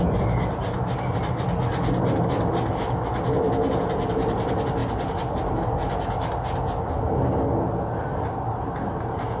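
Pen scratching across sketchbook paper in many short, quiet strokes while drawing.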